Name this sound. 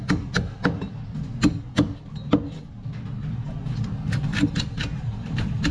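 cleaver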